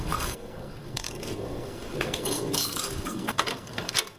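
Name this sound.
keys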